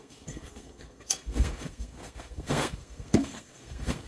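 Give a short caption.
Irregular bumps, knocks and rustles of a phone being handled or carried with its microphone rubbing against something.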